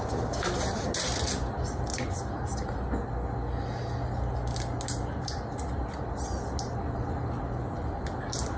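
Scattered small clicks, crinkles and rustles of gloved hands handling seedlings in small plastic nursery pots and potting soil, the sharpest click about a second in, over a low steady hum.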